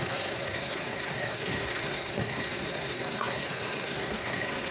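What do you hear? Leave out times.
KitchenAid stand mixer running steadily, its wire whisk beating egg whites in the steel bowl.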